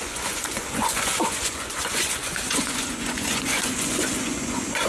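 Dry twigs and leaf litter crackling and snapping as someone pushes through brush, with a dog's low, drawn-out whine over the second half.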